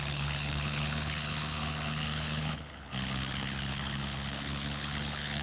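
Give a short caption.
Diesel tractor engines running hitched together in a tug-of-war pull.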